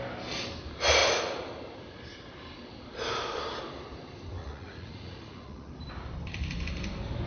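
A man breathing out hard in short, sharp bursts while straining to hold a flexed bodybuilding pose. The loudest comes about a second in, another about two seconds later, and a short one near the end.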